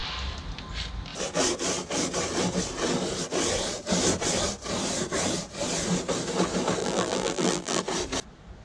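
A stiff kitchen scrub brush scrubbing bleach into a mold-stained plastic boat seat in quick back-and-forth strokes for about seven seconds, stopping abruptly near the end.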